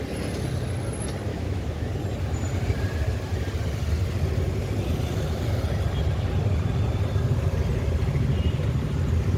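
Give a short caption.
Congested city road traffic: motorcycle and car engines running close by in slow-moving traffic, a steady low rumble.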